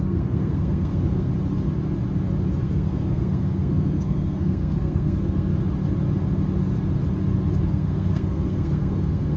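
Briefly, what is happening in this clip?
Cabin noise of an Embraer E190 taxiing, its General Electric CF34-10E turbofans at low thrust giving a steady rumbling drone with a constant hum.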